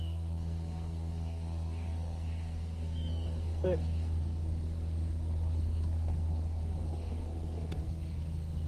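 Bass boat's bow-mounted electric trolling motor running, a steady low hum that switches on at the start and holds an even pitch throughout.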